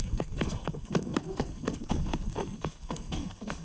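Quick footsteps crunching over sandy, stony ground, about four a second in an even rhythm, with low rumble from the moving camera.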